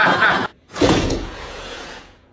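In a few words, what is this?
glass door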